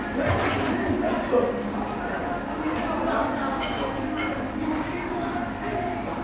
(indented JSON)
{
  "title": "Lubiatowo, Wiktoria holiday resort - canteen",
  "date": "2015-08-16 16:21:00",
  "description": "at a resort canteen. lots of guests having late dinner/early supper. the place was rather busy. order number and dish name are announced through crappy pa system. the owner and the girl at the counter talk to a microphone which is attached to a wall with duck tape.",
  "latitude": "54.81",
  "longitude": "17.83",
  "altitude": "14",
  "timezone": "Europe/Warsaw"
}